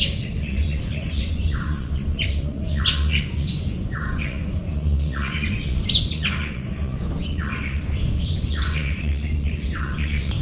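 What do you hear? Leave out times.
Small seed-eating birds chirping and twittering, many short calls overlapping and repeating, over a steady low hum.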